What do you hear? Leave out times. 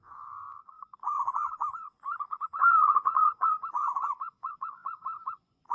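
Local zebra dove (perkutut lokal) cooing.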